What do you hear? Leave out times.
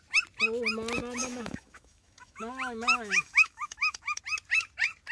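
Several young puppies whimpering and yelping in a quick run of short, high-pitched cries.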